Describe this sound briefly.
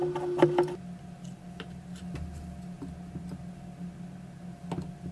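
Small metallic clicks and ticks as tweezers and fingertips handle the small steel parts of a disassembled Hasselblad 2000FC camera's shutter and winding mechanism.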